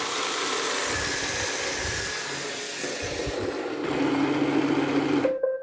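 Roomba 620 main brush motor running in its built-in self-test, a steady whir whose sound changes about four seconds in, cutting off suddenly just before the end, followed by a short tone.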